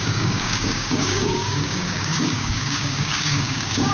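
Shredded cabbage, onion, carrot and capsicum sizzling in a pan while a silicone spatula stirs and turns them, with soft irregular scraping strokes over a steady hiss.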